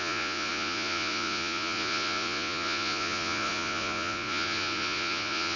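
A small boat's outboard motor running at a steady speed: a constant hum with a hiss over it.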